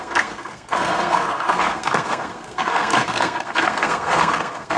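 Crisp fried murukku pieces being tossed and mixed by hand in a metal tray: a dense, dry crunching rustle with many small clicks, starting about half a second in.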